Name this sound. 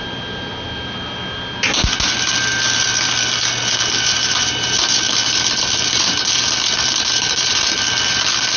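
MIG welder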